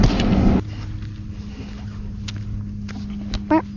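A low rumble inside a car that cuts off under a second in. It gives way to a faint, steady low hum with a few small clicks.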